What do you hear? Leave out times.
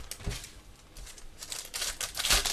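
Foil trading-card pack wrappers being torn open and crinkled by hand.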